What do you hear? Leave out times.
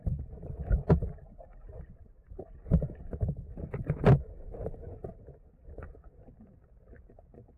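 Muffled underwater noise picked up by a submerged camera, with scattered knocks and clicks.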